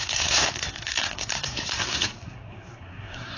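Foil Yu-Gi-Oh! booster pack wrapper crinkling and tearing as it is opened by hand, a dense crackle for about two seconds that then dies down to quieter handling.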